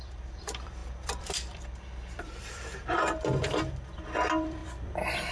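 A cast aluminum valve cover being worked loose and lifted off a 454 big-block Chevy cylinder head, with scattered clicks followed by scraping and knocking of metal. The loudest knock comes about three and a half seconds in, as the cover comes free.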